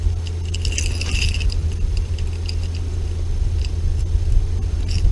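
Small clicks and rattles from a fish lip-grip and a hooked lure being handled while a small striped bass is unhooked, in a cluster about half a second in and again near the end. A steady low rumble lies underneath.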